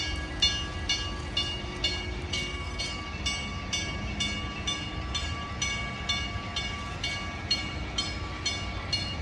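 Drawbridge warning bell ringing steadily, about three strikes a second, over a constant low rumble.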